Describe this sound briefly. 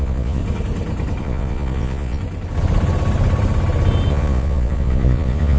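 Auto-rickshaw engine running as the three-wheeler drives off, heard from inside its open cabin.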